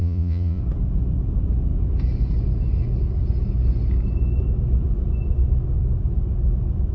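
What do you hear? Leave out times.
Low, steady rumble of a car, heard from inside its cabin while it sits in slow traffic.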